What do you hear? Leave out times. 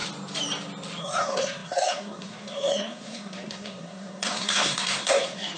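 Dog whimpering in short, high whining cries over a steady low hum.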